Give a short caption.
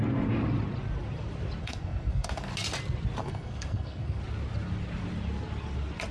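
Scallop shells clicking and clinking as they are handled and moved around in a metal bowl, in many short, irregular knocks. Chickens cluck in the background.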